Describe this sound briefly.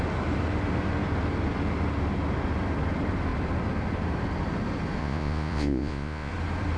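A 2018 Audi RS3's turbocharged five-cylinder engine, fitted with a 4-inch aftermarket turbo inlet, runs under way while the car is driven.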